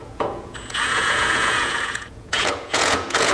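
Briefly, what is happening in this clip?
Cordless power tool tightening the bolt that holds a heim-joint link to a steel sway bar.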